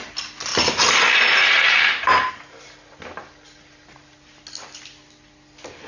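Metal screws and threaded inserts tipped out of a small brass cup, clattering onto a wooden table top for about a second and a half, then a few light clinks as they are picked through.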